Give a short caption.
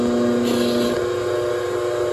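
Steady electrical mains hum.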